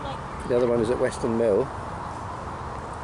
Efford Walk Two: About Effod cemetery - About Effod cemetery
UK, 24 September 2010, ~17:00